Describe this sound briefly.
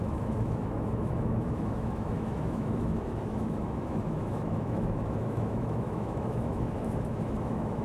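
Car driving on a wet road, heard from inside: a steady engine drone under a low rumble and hiss of tyres on wet tarmac.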